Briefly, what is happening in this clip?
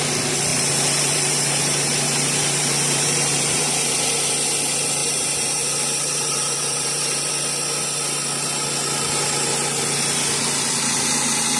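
Kohler 7 hp single-cylinder engine on a Woodland Mills HM122 portable bandsaw mill running steadily while the band blade saws through a sycamore cant.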